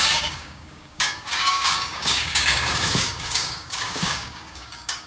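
Sheep and lambs bleating several times, with some of the calls overlapping.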